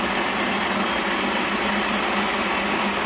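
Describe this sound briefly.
A few clicks and knocks as the blender jug is fitted and locked onto its base.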